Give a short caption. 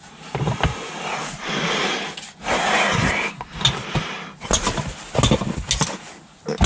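Plastic dash trim and loose screws clicking and rattling as screws are backed out with a Phillips screwdriver and a trim panel is worked loose.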